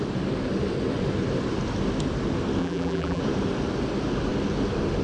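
Steady rushing of a fast-moving stream current, a loud, even noise with no break.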